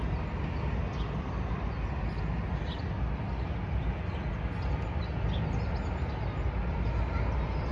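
Steady low outdoor rumble of background ambience, with faint short high chirps scattered through it.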